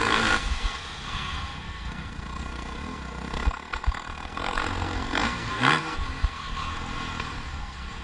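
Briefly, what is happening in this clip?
Motocross bike engine revving hard and dropping off again and again as the throttle is worked, with clattering and heavy low thumps.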